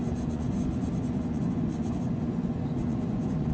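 Coloured pencil shading on paper, a soft, faint scratching, over a steady low background hum.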